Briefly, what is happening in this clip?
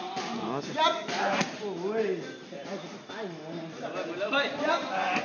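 Punches and kicks landing on a trainer's Muay Thai pads.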